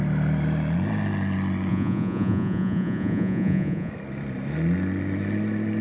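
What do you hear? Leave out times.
McLaren 675LT Spider's twin-turbocharged V8 exhaust running at low revs as the car pulls away slowly.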